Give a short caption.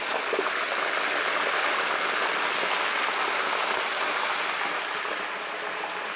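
Split spiny lobster halves deep-frying in a wok of hot pork lard at about 350°F.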